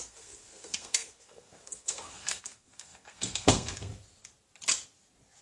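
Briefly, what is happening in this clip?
Kitchen handling noises as a plastic pot of natural yogurt is opened and spooned into a glass mixing bowl: irregular clicks, knocks and rustles.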